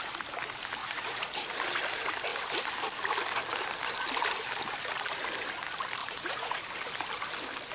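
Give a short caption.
Flowing floodwater current: a steady trickling rush of moving water, dotted with many small splashes.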